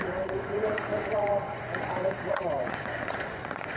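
Sharp clacks of slalom gate poles being struck by a skier, the loudest a little past halfway and several quick ones near the end, over faint voices in the background.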